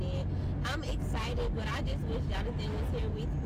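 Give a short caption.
A woman talking inside a moving car over a loud, steady low rumble of road and engine noise in the cabin.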